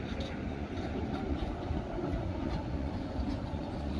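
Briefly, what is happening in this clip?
A two-car street tram running past close by on its rails: a steady rumble of wheels and running gear, with a few sharp clicks.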